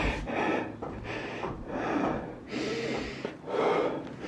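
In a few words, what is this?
breathing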